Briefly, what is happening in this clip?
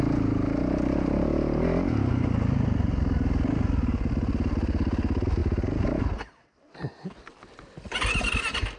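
Yamaha YZ450FX dirt bike's 450 cc single-cylinder four-stroke engine, heard while riding a trail, its note rising and falling with the throttle.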